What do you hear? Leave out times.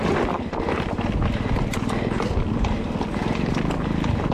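Mountain bike ridden hard over a rough dirt trail: the bike rattling with many sharp knocks as the wheels hit bumps, over a steady rush of tyre and wind noise.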